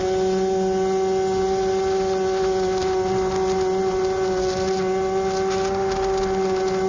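Yamaha Aerox's tuned Minarelli horizontal liquid-cooled two-stroke single (70 cc Metrakit cylinder, Jollymoto exhaust) running at high revs under throttle while riding. It holds a steady, high exhaust wail at one pitch.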